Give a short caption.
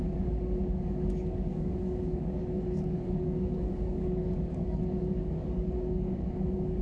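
Airbus A320 cabin noise while taxiing: a steady low rumble of the engines with a steady hum.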